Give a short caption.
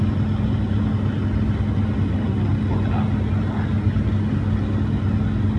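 Natural gas and oxygen bench torch burning with a steady rushing hiss and low hum, with a few light clicks.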